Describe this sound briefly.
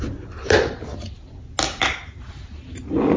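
Espresso-making gear, a metal portafilter and filter basket, being handled and set down on a countertop: four sharp knocks and clicks, with a short scraping rub between the last two.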